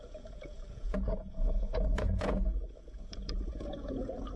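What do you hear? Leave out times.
Underwater water noise from a night spearfishing dive, picked up by the diver's camera: rushing, bubbling water over a low rumble.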